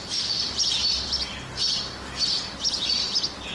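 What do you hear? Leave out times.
Breaded chicken cutlet frying in hot oil.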